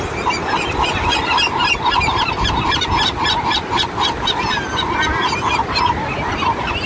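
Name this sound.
gull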